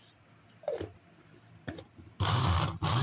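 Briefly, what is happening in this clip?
A few plastic clicks and knocks.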